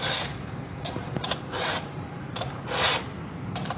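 A round chainsaw file in a filing guide being drawn across the cutters of a Stihl saw chain: a series of separate rasping file strokes, the chain being sharpened by hand.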